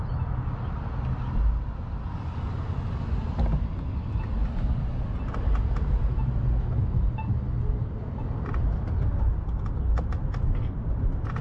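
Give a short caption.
City street traffic.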